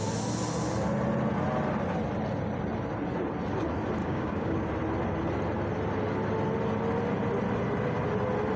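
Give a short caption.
PAZ-32054 bus's ZMZ-5234 V8 engine and drivetrain running, heard from inside the passenger cabin.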